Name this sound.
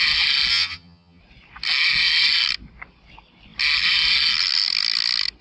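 fishing reel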